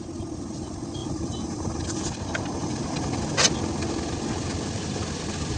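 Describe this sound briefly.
Water with ginger in a steel saucepan heating and coming to the boil: a steady rushing noise that grows louder.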